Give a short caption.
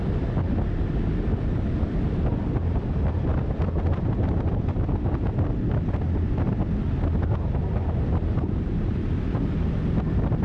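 Motorcycle riding along, its engine running steadily under heavy wind rush on the microphone.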